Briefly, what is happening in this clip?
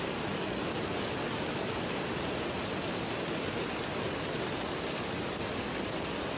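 Heavy rainstorm.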